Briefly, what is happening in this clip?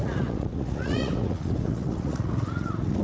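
Street ambience heard from a slowly moving bicycle: a steady low rumble of wind and road noise, with voices of people nearby.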